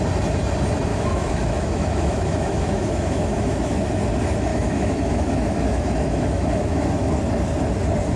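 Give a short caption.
Freight cars of a long mixed manifest train rolling past steadily: steel wheels running over the rails, with no letup.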